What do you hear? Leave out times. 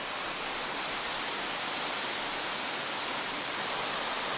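Steady rush of a waterfall: an even hiss of falling water that grows gradually louder.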